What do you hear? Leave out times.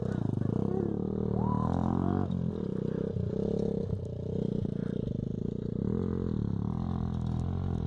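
Dirt bike engine running with changing revs.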